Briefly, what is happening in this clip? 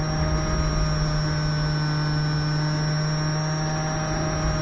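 Model aircraft's motor and propeller running steadily in flight, heard from a camera on the airframe: a constant high whine that wavers slightly in pitch over a steady low hum, with wind buffeting the microphone.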